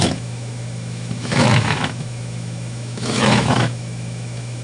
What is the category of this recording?
Sound effects > Human sounds and actions